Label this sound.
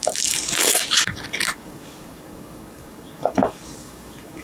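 cream puff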